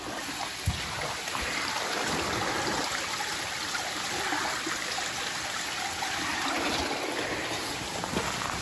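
Steady rushing hiss of flowing water, like a small bush stream, with a few soft knocks on top.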